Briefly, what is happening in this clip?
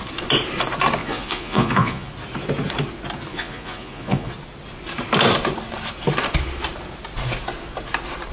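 A paper roll being fitted into a pianola's spool box.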